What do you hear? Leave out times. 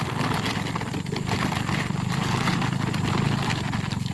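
Steady low rumble of wind buffeting the microphone.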